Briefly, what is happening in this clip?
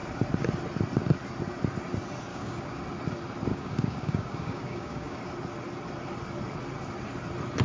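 Steady background hum with a faint even drone, such as a fan or distant traffic.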